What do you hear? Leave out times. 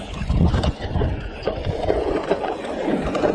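An electric enduro mountain bike ridden over a dirt singletrack: knobby tyres rolling on the trail with the frame, chain and suspension rattling and knocking over bumps.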